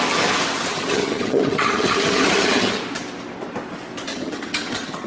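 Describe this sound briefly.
Plastic personal-blender cup and blade base being handled: knocks, clatter and rustling of crushed Flamin' Hot Cheetos.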